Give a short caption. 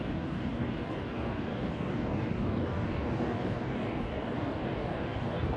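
Four GEnx-2B67 turbofans of a Boeing 747-8F freighter on final approach, a steady jet rumble that grows a little louder as the aircraft closes in.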